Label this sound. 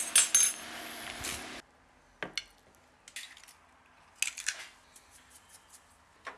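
cooking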